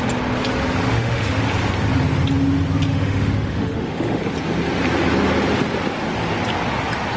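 A motor vehicle engine running close by: a steady low hum that eases off somewhat in the second half, with wind on the microphone.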